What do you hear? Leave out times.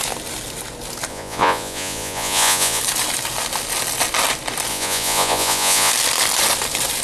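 Bubble wrap being unwrapped by hand.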